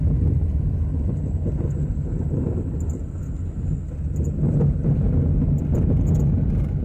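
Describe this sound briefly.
A motor vehicle on the move, with a steady low engine and road rumble.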